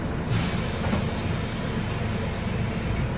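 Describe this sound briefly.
Volvo 8900LE bus on a B7RLE chassis, its six-cylinder diesel idling steadily, heard from inside the cabin.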